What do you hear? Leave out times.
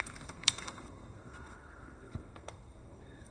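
A metal spoon scraping and clicking as diced apple filling is scooped from a parchment-lined tray.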